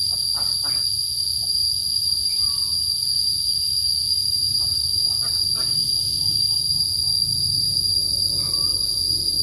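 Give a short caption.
Steady, high-pitched drone of an insect chorus, unbroken throughout, with a few faint short sounds scattered through it.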